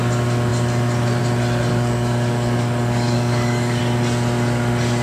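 Steady low electrical mains hum, one constant low tone with its overtones, unchanging in level.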